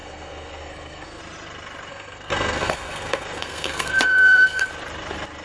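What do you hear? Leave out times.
A car tyre rolling over and crushing objects, plastic detergent bottles among them, in four separate bursts of crunching and crackling over the car's steady idling engine.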